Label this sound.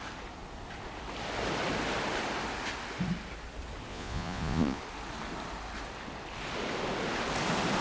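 sea waves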